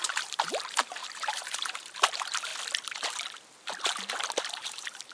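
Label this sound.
fish splashing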